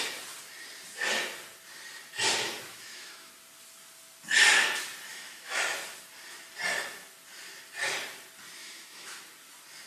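A man breathing hard and recovering his breath after a high-intensity interval: about seven heavy breaths, roughly one a second, growing weaker toward the end.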